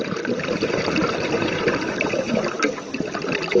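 A scuba diver's exhaled breath bubbling out of the regulator underwater: a long gurgling rush of bubbles, with one louder burst near the end.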